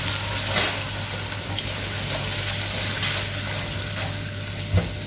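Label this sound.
sizzling caramel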